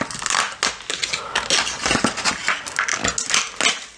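Plastic and cardboard blind-bag packaging crackling and clicking as its tab is pulled down and the string pulled to split open the confetti-filled plastic ball. The irregular run of sharp crackles stops shortly before the end.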